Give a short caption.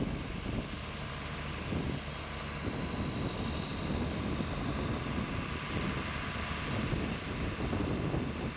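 Large John Deere four-wheel-drive tractor's diesel engine running steadily under a dense mechanical noise.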